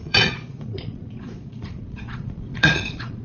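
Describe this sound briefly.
Close-up mouth sounds of a person chewing rice and meat, with many small wet clicks.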